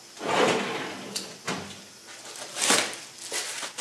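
A plastic mailer bag of parts being handled and opened, rustling and crinkling in a couple of bursts, with a few sharp clicks.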